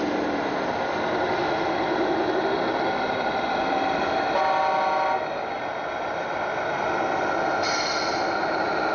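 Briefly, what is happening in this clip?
Radio-controlled model vehicle running with its engine sound going steadily.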